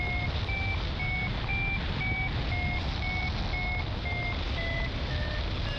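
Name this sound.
variometer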